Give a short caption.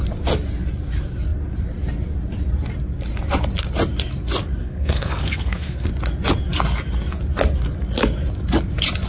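Sticky, under-activated slime being stretched, folded and pulled apart by hand, giving many irregular sharp clicks, pops and tearing sounds as it sticks and lets go.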